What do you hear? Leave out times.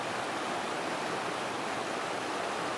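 Rushing water of a rocky stream's small waterfall and cascades, a loud, steady, unbroken rush.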